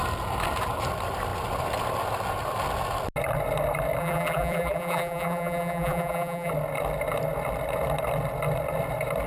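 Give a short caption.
Bicycle riding at speed, heard from a handlebar-mounted camera: steady wind and road noise with frequent small clicks and rattles.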